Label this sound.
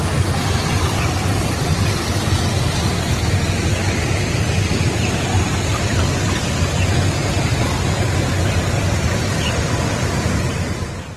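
ambient noise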